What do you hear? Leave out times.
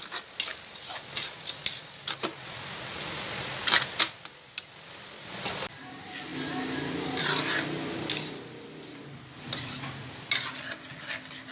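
Metal spatula stirring in a metal wok, scraping and clinking irregularly against the pan, over liquid boiling and hissing in the wok.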